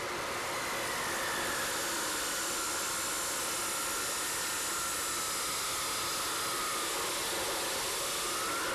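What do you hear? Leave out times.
Abrasive chop saw cutting steel tubing.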